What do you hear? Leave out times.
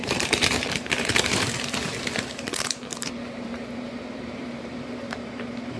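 Foil-lined potato chip bag crinkling and rustling in irregular bursts as it is handled and a hand rummages among the chips, over a steady low hum.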